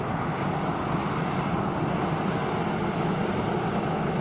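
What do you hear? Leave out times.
Boeing 737-700's CFM56-7B turbofan engines at taxi power as the airliner rolls past.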